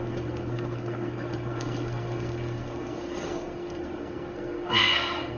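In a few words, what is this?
electrical hum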